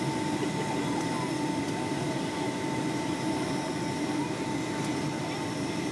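Steady cabin noise inside a Boeing 757-204 airliner in flight: the even rush of air and the Rolls-Royce RB211 jet engines heard from a seat over the wing, with a faint steady whine running through it.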